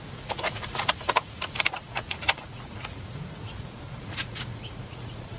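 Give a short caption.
Irregular metallic clicks and clinks of a 10 mm wrench working the screws that hold a motorcycle's rear fender, scattered unevenly, over a steady low hum.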